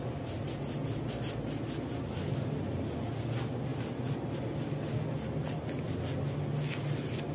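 Wax crayon scratching on paper in short, irregular colouring strokes, over a steady low hum.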